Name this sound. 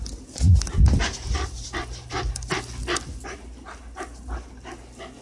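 dog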